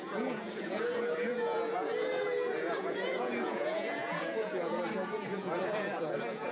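Overlapping chatter of a group of people talking at once in a large room, with no single voice standing out.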